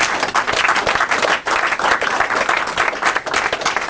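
A small group of people clapping by hand: dense, irregular applause.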